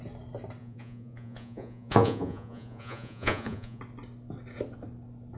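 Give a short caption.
Scattered clicks and knocks of a screwdriver and hard plastic as the guard of a Black and Decker CST1200 string trimmer is unscrewed and worked off its plastic tabs.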